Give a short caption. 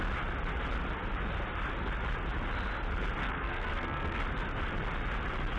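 Container freight train rolling past on the next track: a loud, steady rumble of wagon wheels on the rails that does not let up.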